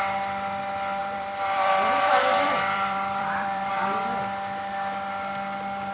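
Steady machine hum made of several unchanging tones, like a motor running. About two and four seconds in, brief wavering sounds rise and fall over it.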